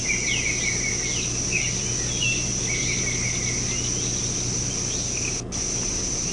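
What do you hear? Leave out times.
Morning bush ambience.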